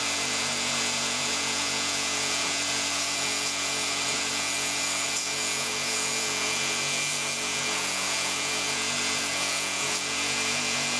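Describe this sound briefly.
Belt grinder running with the steel iron of a Bailey No. 4 hand plane held against the moving belt: a steady abrasive grinding hiss over the motor's hum.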